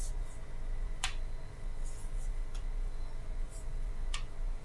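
Steady low hum with a faint high whistle and a few sharp clicks: the open-channel noise of a police radio scanner feed between transmissions.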